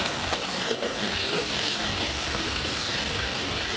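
Black hackney taxi's diesel engine idling steadily, with a couple of light clicks from the rear door being opened about half a second and a second in.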